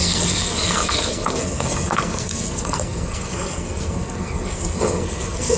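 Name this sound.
cement crumbling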